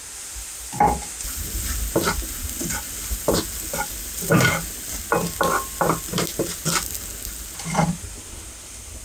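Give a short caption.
A spoon stirring and scraping in a cast-iron frying pan on the cast-iron hotplate of a wood-fired stove, with light sizzling underneath. Scattered clinks and knocks of metal.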